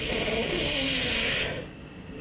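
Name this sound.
breathing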